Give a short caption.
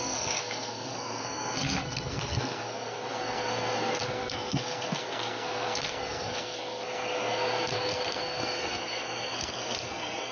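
Vacuum cleaner running steadily with a high motor whine while sucking up coins from a carpet, with sharp clicks and rattles here and there as coins are pulled up the tube.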